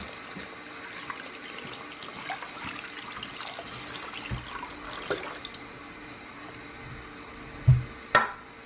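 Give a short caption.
Powdered hot pot soup base being shaken out of its packet into a stainless steel pot, with irregular rustling bursts.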